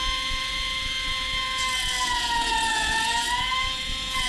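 Air-powered die grinder with a thin abrasive cutoff wheel running at a steady high whine while cutting into a helium tank. Its pitch sags a little under load around the middle, and from about two seconds in a hissing grind of the wheel biting the metal joins the whine.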